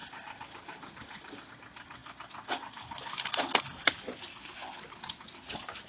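Crackling and rustling, as of footsteps over dry forest litter and twigs, with a few sharp snaps about three and a half seconds in, over the Zetor Forterra 9641 tractor's diesel engine running steadily.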